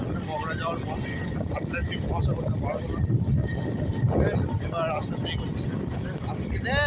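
Wind buffeting the microphone of a moving open vehicle, a dense low rumble, with scattered voices of the riders; about six and a half seconds in, one voice rises and falls sharply in pitch.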